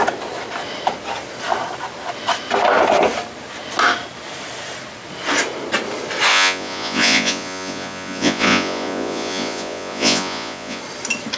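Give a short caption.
Metal hand tools clinking and knocking against the housing of a Stihl TS400 cutoff saw during reassembly.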